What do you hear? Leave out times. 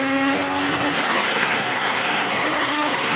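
Ford Escort RS1800 race car's 1840cc Cosworth BDA four-cylinder running loud under load on a rolling road. It holds a steady pitch.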